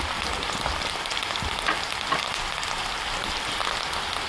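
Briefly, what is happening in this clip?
Eggs and mushrooms frying in hot fat in a stainless steel pan over charcoal.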